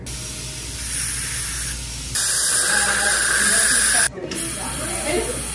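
Dental air syringe blowing air over the teeth in three long hissing blasts that start and stop sharply, the middle one loudest.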